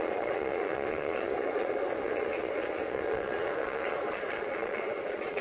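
A diesel-hauled passenger train of double-deck coaches rolling away along the track: a steady rumble of wheels on rails that slowly fades, with a few faint clicks near the end.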